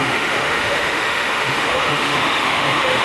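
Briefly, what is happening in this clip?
HO-scale model diesel locomotives running past on layout track: a steady whirring of their motors and wheels on the rails, with a low hum that comes and goes.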